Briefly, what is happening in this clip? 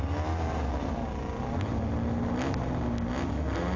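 Vintage race car engines idling steadily, with throttle blips that rise and fall in pitch.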